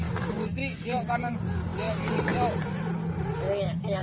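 Electric motor and gear drive of an Axial SCX10 III radio-controlled crawler whining steadily at low speed as it crawls through a muddy rut, with voices talking over it.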